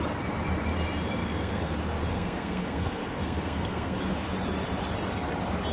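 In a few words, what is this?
background noise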